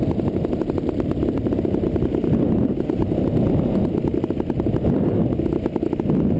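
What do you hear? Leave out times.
Paramotor engine running steadily in flight, a loud, even drone with no change in pitch.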